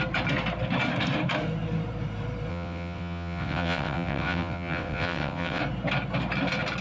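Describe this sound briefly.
Tata Hitachi EX200LC hydraulic excavator's diesel engine running steadily under load.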